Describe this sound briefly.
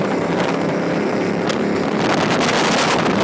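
36 Skater catamaran powerboat running across open water.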